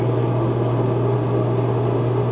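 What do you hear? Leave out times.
Steady hum of a small fan motor, even and unbroken.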